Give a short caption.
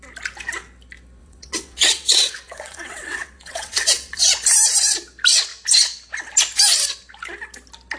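Baby macaque crying in short, high shrieks over water splashing as it is washed in a basin.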